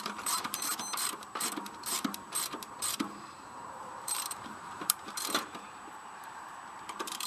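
Socket ratchet wrench clicking in quick back-and-forth strokes, about three a second, as a bolt is backed out of a riding mower's seat pan. The clicking thins out and pauses past the middle, then picks up again near the end.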